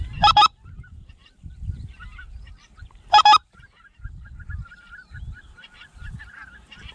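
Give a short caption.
Goose calling.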